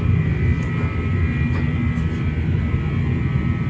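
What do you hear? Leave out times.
Steady low room hum and rumble with a faint high-pitched whine, and a few faint clicks.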